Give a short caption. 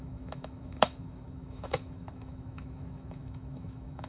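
Scattered sharp clicks and taps of a plastic Barbie doll being handled.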